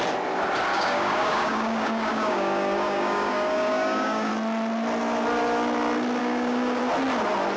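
Ford Fiesta 1.4 Zetec four-cylinder race engine running hard, heard from inside the car's cabin. Its note holds steady for several seconds, then its pitch drops suddenly about three-quarters of the way through.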